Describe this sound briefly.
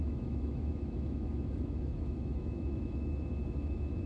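Airbus A320neo cabin noise in flight: a steady, unbroken rumble of engine and airflow, with a few faint constant high tones over it.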